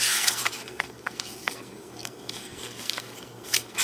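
Paper pages of a traveler's notebook insert rustling as it is handled and turned, with two louder rustles, one about half a second in and one near the end, and a few light clicks and taps between them.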